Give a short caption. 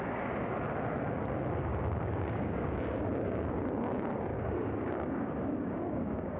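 Sukhoi Su-57 fighter's twin jet engines during a display flight: a loud, steady rumble.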